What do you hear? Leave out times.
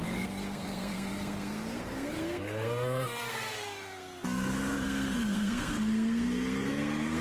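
Motorcycle engine revving, its pitch rising and falling several times.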